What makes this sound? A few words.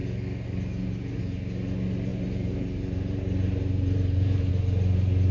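engine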